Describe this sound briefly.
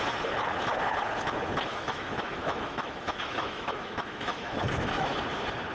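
Ice hockey play in an indoor rink: skate blades scraping the ice and sharp clacks of sticks and puck.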